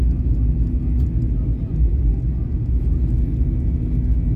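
Jet airliner in its take-off roll heard from inside the cabin: a loud, steady low rumble of the engines and wheels on the runway.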